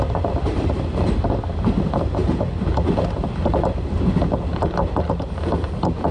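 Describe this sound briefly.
Diesel railcar running at speed, heard from inside the passenger cabin: a steady low rumble with the wheels clattering over rail joints in irregular clusters of knocks.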